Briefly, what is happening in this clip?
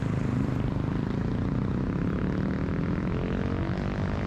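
Car driving through city traffic: steady engine and road noise.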